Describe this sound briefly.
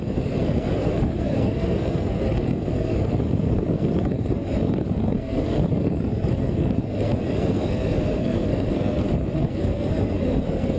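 Motorcycle engine running at road speed throughout, loud and continuous.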